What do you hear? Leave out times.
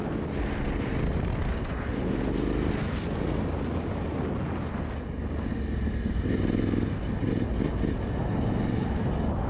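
Yamaha Ténéré 700's parallel-twin engine revving up and down through its aftermarket exhaust as the bike is ridden around a dirt track, with heavy wind buffeting the action-camera microphone.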